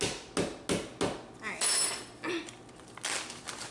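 A small mallet striking a candy cane in a plastic zip bag on a countertop, crushing it into chunks: sharp knocks about three a second that stop one and a half seconds in, followed by a louder burst and a few scattered knocks.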